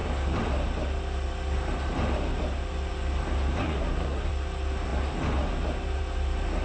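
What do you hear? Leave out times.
Mazak Integrex mill-turn machine broach-shaping the square hardy hole of an anvil.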